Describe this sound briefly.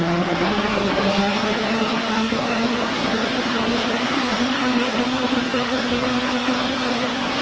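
VENTS OVK 2E 300 single-phase 300 mm axial exhaust fan running.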